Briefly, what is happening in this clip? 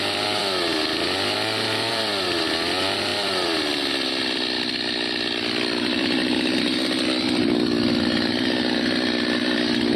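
Two-stroke chainsaw carving into a sassafras stump.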